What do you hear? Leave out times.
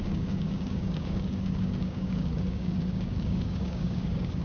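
Heavy rain falling on a moving car, heard from inside the cabin, over a low steady hum of engine and road noise as it drives through wet, flooded road.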